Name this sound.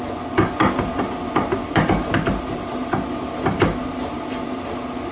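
metal parts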